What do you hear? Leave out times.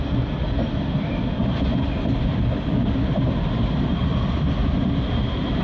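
Electric commuter train running at speed, heard from inside the front car: a steady noise of wheels on the rails, with a faint high steady tone through it.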